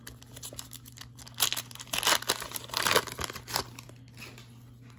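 A 1995 Upper Deck SP Motorsports foil card pack being torn open and its wrapper crinkled, in a few quick rustling rips, loudest about two to three seconds in.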